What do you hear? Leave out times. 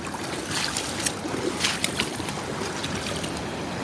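Rubber boots wading through shallow floodwater and flattened weeds: continuous sloshing with irregular splashes and rustles.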